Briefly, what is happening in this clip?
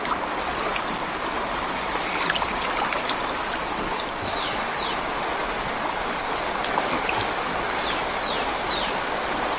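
Insects shrilling in a steady high-pitched drone.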